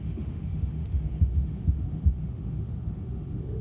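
Low cabin rumble of an Airbus A380 rolling on the ground, with a few knocks about halfway through. Near the end a steady engine tone comes in as its four Engine Alliance GP7270 turbofans begin to spool up for take-off.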